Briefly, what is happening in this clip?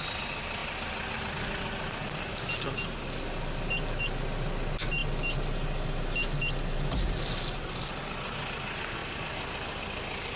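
Mahindra Bolero pickup's diesel engine running steadily at idle.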